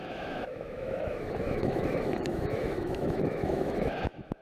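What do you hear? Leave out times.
Rushing river water, in several short clips joined by abrupt cuts with a few clicks.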